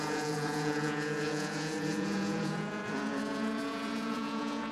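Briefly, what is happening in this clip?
Several open-cockpit sports prototype race cars running hard on the circuit, their high-revving engines overlapping at different pitches.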